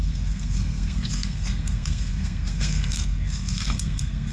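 Short, irregular crackles and clicks of dry leaves and grass as a monkey forages and then walks off through them, over a steady low rumble.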